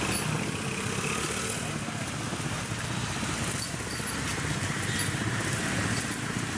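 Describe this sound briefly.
Steady street noise on a rain-wet road: a wash of traffic with people talking in the background.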